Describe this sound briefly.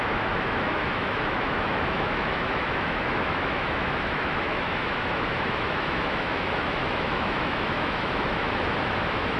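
Electric ducted fan of a Freewing F-86 Sabre RC jet running at steady power, heard from a camera on the airframe in flight, mixed with a steady rush of air over the microphone. A faint steady whine runs through the noise.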